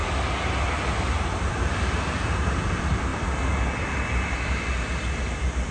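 Small twin rear-engined business jet taxiing, its turbofans at low power giving a steady rushing noise with a faint high whine in the middle.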